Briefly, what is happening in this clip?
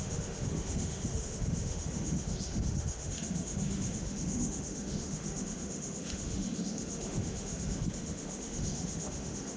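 Insects trilling steadily in a shrill, rapid pulse, with a few short, high rising chirps scattered through. A low, uneven rumble runs underneath.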